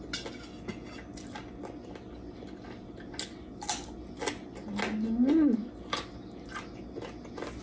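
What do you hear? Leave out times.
Metal spoon and fork clinking and scraping against metal serving trays and bowls in a scatter of separate clicks while a person eats, with soft chewing.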